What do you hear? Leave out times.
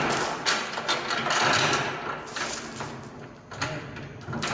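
Steel securement chain rattling and clanking against a flatbed trailer's rail and stake pocket as it is wrapped around the pocket, a long run of irregular metallic clinks and knocks.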